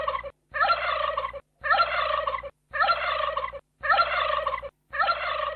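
Flamingos honking and gabbling: the same burst of calls, just under a second long, repeats about once a second with a short silence between each, like a looped recording.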